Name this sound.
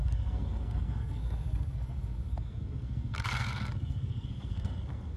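kibble pouring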